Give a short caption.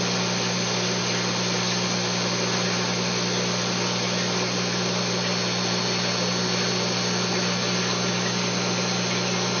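Steady electrical hum with a constant hiss over it, unchanging throughout: mains-powered aquarium pumps and filters running.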